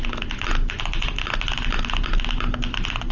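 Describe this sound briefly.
Fast, steady typing on a Tofu65 custom mechanical keyboard with lubed JWK Epsilon switches, aluminium plate, acrylic case, O-ring, tape mod and PCB foam: a dense run of keystroke clicks with a few brief pauses.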